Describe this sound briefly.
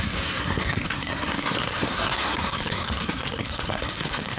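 Rain falling on a tent, heard from inside: a steady hiss dotted with many irregular taps of drops.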